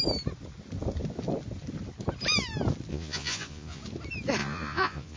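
Seagulls calling: short harsh cries that fall in pitch, a few just after the start, a longer run of them about two and a half seconds in and more near the end. Under them runs a steady low rumble with scattered crunching.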